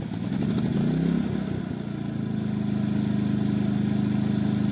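Predator 3500 inverter generator's single-cylinder engine starting on its electric starter: the cranking ends just after the start as the engine catches, slightly flooded from repeated cranking. It surges unevenly about a second in, then settles into a steady run.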